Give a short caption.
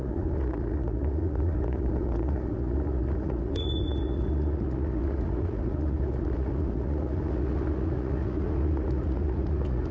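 Steady rumble of a bicycle ride heard from a bike-mounted camera: wind and road noise on the microphone, with city traffic around.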